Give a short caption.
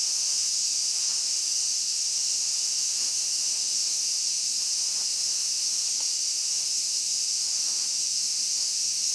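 Steady, high-pitched chorus of summer insects, buzzing without a break.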